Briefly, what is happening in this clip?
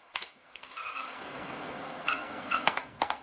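Pneumatic brad nailer firing nails into wooden slats: sharp shots in quick runs of several at a time, with short pauses between runs, repeating throughout.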